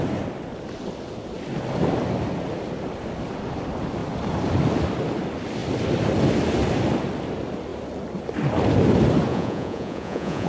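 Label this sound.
wind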